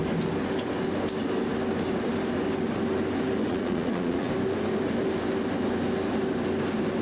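Film projector running in the booth: a steady mechanical clatter with a constant hum underneath.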